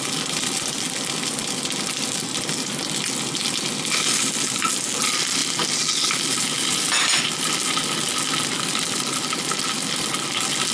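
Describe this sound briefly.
Food frying in a pan on the stove.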